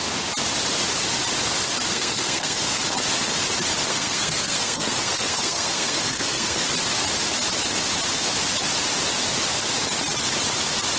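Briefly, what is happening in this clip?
Heavy downpour hissing steadily, with floodwater running across a paved path.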